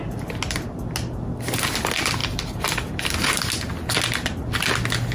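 Plastic parts bag crinkling in the hands as it is handled and opened: a scatter of faint, irregular crackles, sparse at first and busier from about one and a half seconds in.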